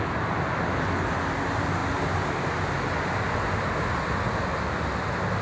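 Steady road traffic noise, an even rumble and hiss of passing vehicles with no single event standing out.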